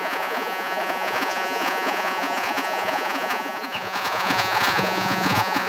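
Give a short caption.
Small waves washing and lapping over shoreline rocks, a steady rushing hiss.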